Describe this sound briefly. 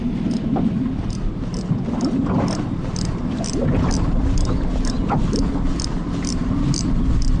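Wind buffeting the microphone and water lapping against a small boat.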